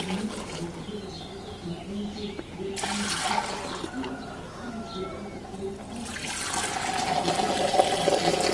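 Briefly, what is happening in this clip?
Mezcal poured in a thin stream from height into a dried gourd bowl, splashing and frothing, in several separate pours. The blend is being aerated to check its pearling, the beads on the surface that show its alcohol strength.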